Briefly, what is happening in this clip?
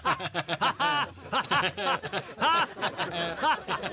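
Several voices giggling and chuckling one after another, the laughter overlapping and spreading from person to person through a crowd: contagious laughter started on purpose by one person's giggle.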